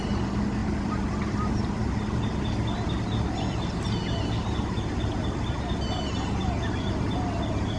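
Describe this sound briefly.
Forest birds chirping and trilling, short scattered notes over a steady low hum.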